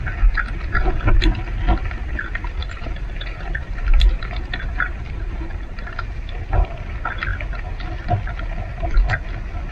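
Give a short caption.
Footsteps crunching on packed snow: an irregular series of soft crunches and clicks.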